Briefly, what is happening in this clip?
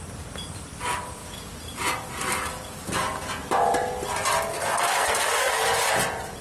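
Metal cooking utensils clinking and scraping against a pan.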